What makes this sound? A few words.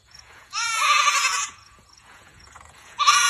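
goat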